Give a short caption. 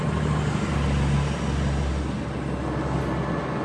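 A CrossCountry Class 221 Super Voyager diesel multiple unit pulls out past at low speed with its underfloor diesel engines running hard.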